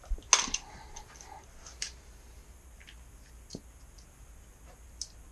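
Scattered light clicks and taps from handwork on a door-screen frame, with one sharper snap about three-quarters of half a second in and a few softer ticks after it.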